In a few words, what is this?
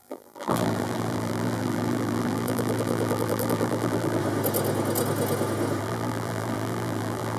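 lathe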